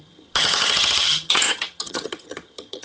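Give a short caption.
Mallet driving a chisel into wood, chopping out the corners of a routed cross-shaped inlay recess.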